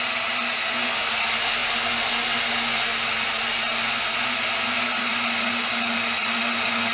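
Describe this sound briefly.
Small benchtop band saw running steadily with an even hum, its blade cutting through a block of Delrin plastic at an angle.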